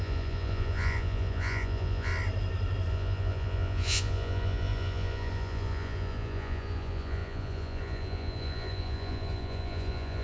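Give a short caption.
EMD WDP4D diesel-electric locomotive running light.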